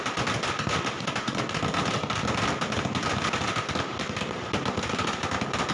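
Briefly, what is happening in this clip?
A long string of firecrackers going off in a dense, unbroken run of rapid cracks, loud throughout.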